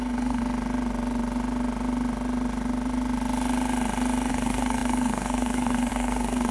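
Small Suzuki outboard motor running steadily at trolling speed, an even, unbroken hum that pushes the kayak along.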